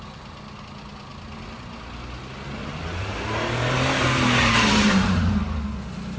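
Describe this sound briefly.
Small three-cylinder kei-truck engine of a 1996 Daihatsu Midget II idling steadily.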